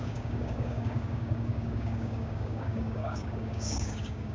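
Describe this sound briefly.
Inside an Ikarus 435 articulated diesel bus under way.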